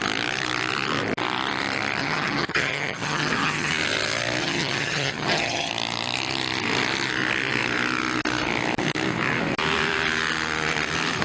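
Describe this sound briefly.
Motocross dirt bike engines revving hard, the pitch rising and falling over and over as riders open and close the throttle through jumps and corners, sometimes several bikes at once.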